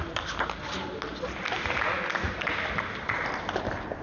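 Table tennis balls being struck by bats and bouncing on the tables during rallies: a quick, irregular run of sharp clicks, with voices in the background.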